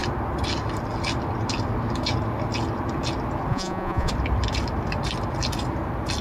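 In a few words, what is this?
footsteps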